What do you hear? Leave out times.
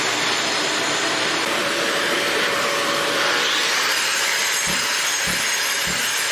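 Shrouded angle grinder with a dust-extraction vacuum hose grinding cured Bondo filler flush with a concrete floor: a steady motor whine over a rasping hiss.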